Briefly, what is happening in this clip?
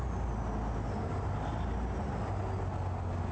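Saen Saep canal express boat's engine running loud and steady under way.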